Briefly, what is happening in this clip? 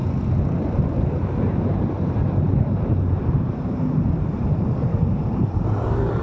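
Kymco SZ150 motorcycle's engine running as it rides in traffic, with wind and road noise on the handlebar-mounted microphone.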